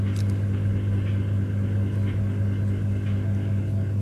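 A steady low electrical-sounding hum, with faint short high ticks or peeps about once a second.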